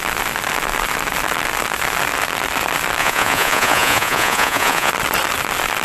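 Rain falling, many separate drops landing as quick, irregular ticks over a steady hiss.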